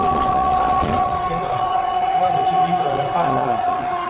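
One long, steady, horn-like tone, falling slightly in pitch as it is held, with quieter voices underneath.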